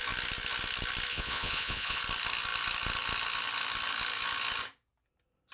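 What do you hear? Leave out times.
Milwaukee M12 Fuel impact driver hammering continuously under load as it bores a 1-1/4 inch self-feed bit into wood, its impact mechanism engaged throughout.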